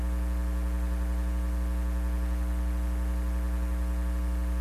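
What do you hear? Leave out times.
Steady low electrical hum, a constant buzz with evenly spaced overtones that never changes, typical of mains hum on a recording line carrying no programme sound.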